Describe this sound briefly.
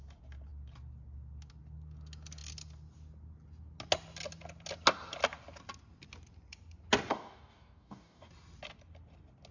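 Ratchet and socket undoing small bolts on an engine.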